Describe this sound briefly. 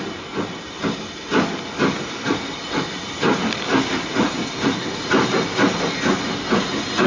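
BR Britannia Class 7MT 4-6-2 steam locomotive No. 70013 'Oliver Cromwell', a two-cylinder engine, working slowly under steam.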